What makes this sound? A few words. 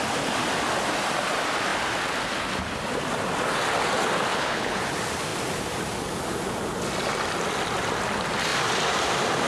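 waves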